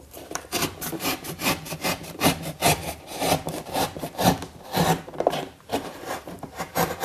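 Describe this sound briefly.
Corrugated cardboard rubbing, scraping and crackling under hands as a cardboard covering strip is pressed and fitted onto a curved cardboard edge.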